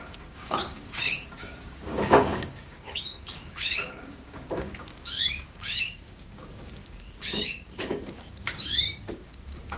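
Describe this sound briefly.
Canaries chirping.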